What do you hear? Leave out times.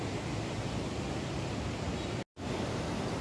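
Steady rushing of a fast, swollen river in flood: an even, churning water noise with no pauses.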